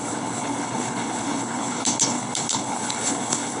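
Four short, sharp clicks in quick succession about two seconds in: the Klarus 360X3 flashlight's tail-cap 360 button being pressed to cycle through its light modes.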